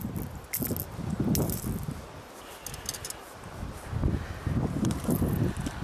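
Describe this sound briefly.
A lure's hooks being worked out of a lenok's mouth by hand: a few light metallic clicks and rattles over uneven rumbling from hand movement close to the camera microphone.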